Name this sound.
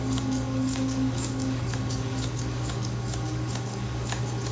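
scissors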